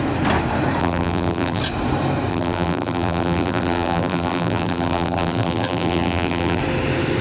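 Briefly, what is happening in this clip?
Hyundai R290 crawler excavator's diesel engine running steadily under load as its bucket digs into a rocky hillside, with scattered sharp knocks and scrapes of rock against the steel bucket.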